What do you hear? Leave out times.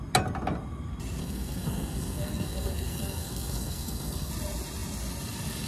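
Bacon-wrapped pieces of lake trout sizzling as they fry in a small pot on a propane camp stove, turned now and then with tongs. A run of sharp clicks comes first as the stove is worked.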